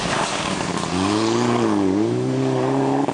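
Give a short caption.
Rally car engine being driven hard.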